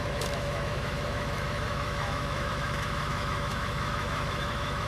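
An engine idling steadily: an even low rumble with a regular pulse and a steady hum over it.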